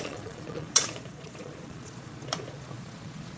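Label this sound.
stirring food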